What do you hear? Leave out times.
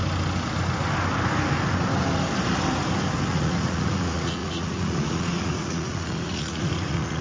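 Road roller's diesel engine running, mixed with the steady rumble of passing street traffic.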